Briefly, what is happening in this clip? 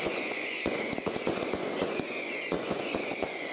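Consumer firework batteries firing whistling comets.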